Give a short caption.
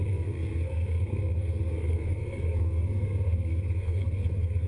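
Sportfishing boat's engines running steadily under way: a constant low drone mixed with the rush of the wake.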